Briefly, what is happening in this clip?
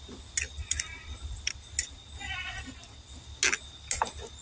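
A knife clicking and tapping against glass canning jars as it is pushed down through packed corn kernels and water to release trapped air bubbles. The clicks are irregular and fairly quiet, with a few sharper knocks.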